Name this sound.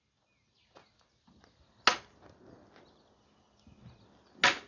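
wooden board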